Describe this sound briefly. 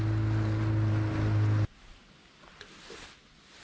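A boat's motor running steadily at speed.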